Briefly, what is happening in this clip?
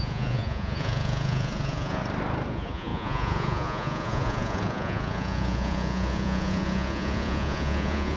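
Go-kart's small engine running hard through laps, its pitch rising and falling as it speeds up on the straights and eases off into corners.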